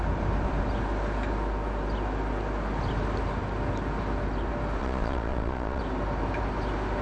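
Steady low rumble and hum of an AC electric locomotive drawing slowly into the platform, with a few faint high chirps scattered through it.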